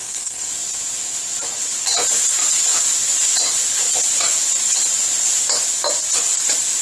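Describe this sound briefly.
Diced peppers, onion and garlic sizzling steadily in a hot wok while being stir-fried, the metal wok spatula scraping and clacking against the pan in irregular clusters.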